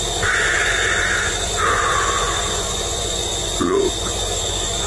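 Darth Vader-style breathing through a plastic nebulizer mask. There are two long breaths of about a second each, then a short throaty sound about four seconds in.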